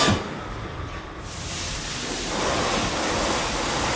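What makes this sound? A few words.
aerosol spray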